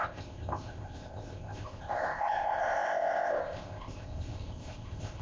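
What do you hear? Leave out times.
Chicken flock foraging on dirt.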